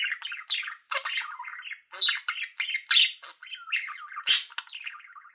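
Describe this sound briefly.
Several budgerigars chattering: rapid chirps, warbles and squawks with hardly a pause, and a few sharp clicks among them.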